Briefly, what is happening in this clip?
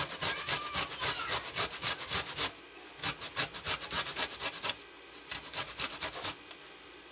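Fresh ginger root grated on a stainless steel box grater.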